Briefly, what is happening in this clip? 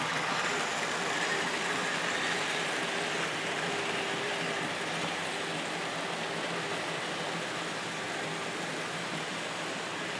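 HO-scale Märklin model trains running on the layout track.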